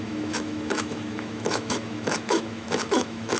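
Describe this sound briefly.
Kitchen knife chopping celery stalks on a plastic cutting board.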